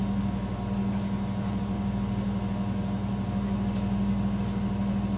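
A steady low electrical hum with an even pitch and nothing else.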